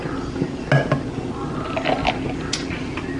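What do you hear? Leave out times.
Glassware and kitchenware being handled on a kitchen counter while a mason jar iced latte is finished: small clinks and taps.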